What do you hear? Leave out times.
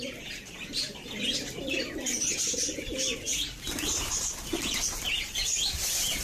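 A flock of domestic pigeons feeding on grain scattered on concrete.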